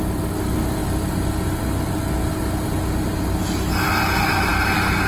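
Kintetsu 5211 series and 9000 series electric train standing at the platform with a steady low hum. About three and a half seconds in, a sharp, steady high-pitched sound starts suddenly and holds for about two and a half seconds.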